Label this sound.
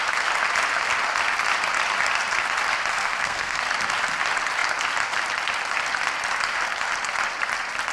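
audience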